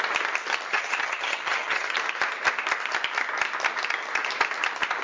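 A group of people applauding, many hands clapping at once in a steady, dense patter.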